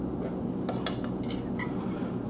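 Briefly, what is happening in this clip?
Finger snapping.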